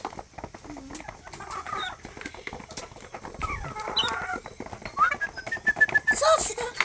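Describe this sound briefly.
A flock of native chickens feeding at a trough: many small pecking clicks.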